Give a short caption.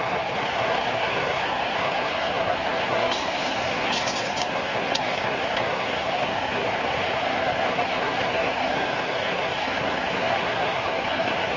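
Portable gas generator running steadily.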